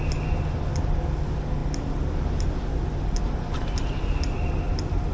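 Outdoor creek-side ambience: a steady low rumble with a light, regular ticking about once every two-thirds of a second, and a faint high tone near the start and again about four seconds in.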